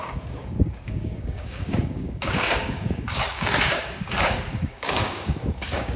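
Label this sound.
scraping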